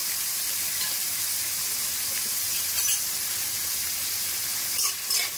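Shredded carrot and cabbage sizzling in hot oil in a steel wok, with a metal spoon scraping and knocking against the pan a few times, the loudest knock about five seconds in.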